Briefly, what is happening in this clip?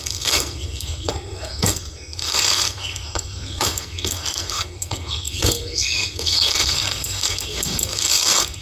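A blade chopping into a coconut's fibrous husk.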